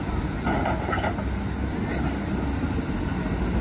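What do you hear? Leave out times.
Heavy diesel earthmoving machinery running: a tracked excavator loading dirt and rock into dump trucks, with brief clattering as material lands in the steel dump bodies.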